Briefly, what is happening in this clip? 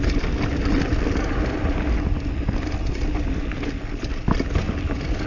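Diamondback Mission 1 mountain bike riding fast downhill on dirt singletrack: wind buffeting the on-board camera's microphone, tyres rumbling over dirt and the bike rattling over bumps. The noise is loud and continuous, with a few brief dips.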